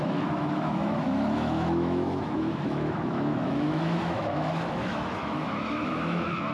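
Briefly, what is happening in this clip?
A car sliding on smoking tires.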